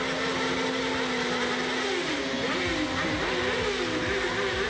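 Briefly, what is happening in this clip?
Motorcycle engine revved hard during a smoky burnout, its rear tyre spinning.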